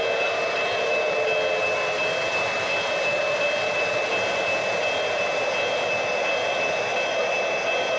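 Lionel O-gauge Pennsylvania Railroad S2 steam-turbine locomotive running past at close range: a steady rushing whine with a high held tone, the model's turbine sound mixed with the running of the engine on the track.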